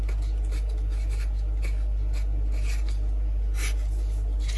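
Stabilo Sensor fine-point pen writing on a paper sticky note: a run of short, faint, irregular scratching strokes as letters are written, over a steady low hum.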